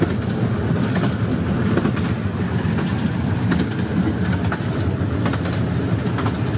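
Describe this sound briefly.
Running noise of a 15-inch-gauge miniature railway train heard from aboard: a steady rumble of wheels on rails with rapid clicking over the track.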